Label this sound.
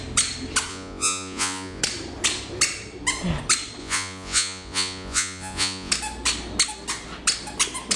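squeaky shoes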